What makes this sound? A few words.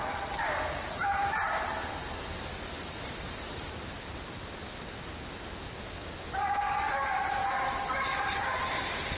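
beagle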